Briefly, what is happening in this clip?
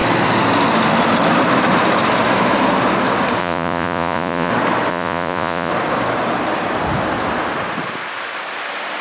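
Road traffic on a city street.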